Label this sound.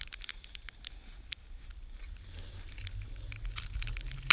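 snowboard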